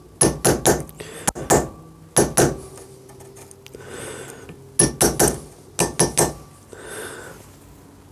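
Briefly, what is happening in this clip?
Steel pin punch being tapped with a hammer against the ball-bearing race of a cork-lined clutch sprocket clamped in a vise, to ease the race apart.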